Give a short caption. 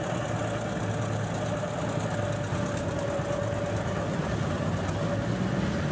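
Pulling-tractor engines running at a tractor pull, the pitch stepping up and down several times as the engines are revved. People talk in the background.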